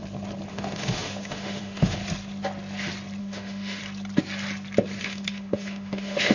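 Soaked sella rice scraped with a wooden spoon from a plastic bowl into a pot of boiling stock: a soft hiss of sliding, splashing rice and bubbling liquid, with several sharp knocks of the spoon against the bowl and pot. A steady low hum runs underneath.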